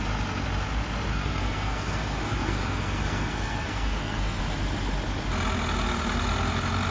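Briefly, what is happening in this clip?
Heavy diesel engine of earthmoving machinery running steadily.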